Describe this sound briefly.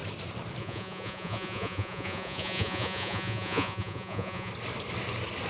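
Wind buffeting the microphone as a steady low rumble, over the wash of sea waves against a tetrapod-lined seawall.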